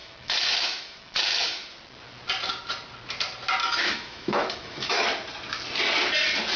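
Harley-Davidson Evo Sportster starter clicking as the starter button is pressed, without cranking the engine: a sign of the starter fault, which comes down to bad battery cable leads. Two separate clacks come first, then an irregular run of quicker clicks.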